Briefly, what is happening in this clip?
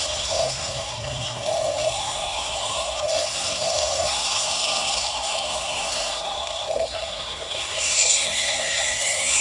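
Small electric drive motors and gearbox of an RC model bulldozer whining steadily as it crawls on its tracks and pushes gravel with its blade.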